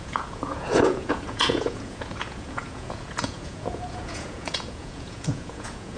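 Cooked shrimp's shell crackling and snapping as it is peeled apart by hand: a string of small crisp clicks, loudest between about a half and one and a half seconds in.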